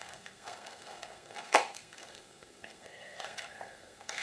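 Small metal tool scratching and poking through skateboard grip tape over the bolt holes to clear them out: faint scraping, with a sharp tick just under two seconds in and a few clicks near the end.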